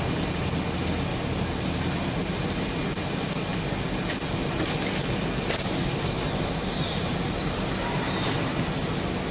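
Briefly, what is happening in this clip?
Open cooking fire burning under a wok of heating water.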